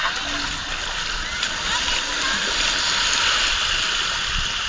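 Sea water washing steadily on the shore, with wind rumbling on the microphone.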